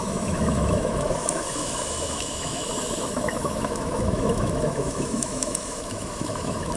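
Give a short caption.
Scuba diver breathing through a regulator underwater.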